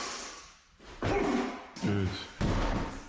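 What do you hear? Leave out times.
A giant steel dumbbell being cleaned and pressed overhead: sharp grunts and hard breaths of effort, with several sudden heavy thuds.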